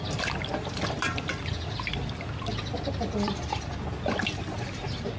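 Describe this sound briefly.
Water splashing and sloshing in a stainless steel bowl as hands wash green onions, limes and chilies, with small knocks against the bowl.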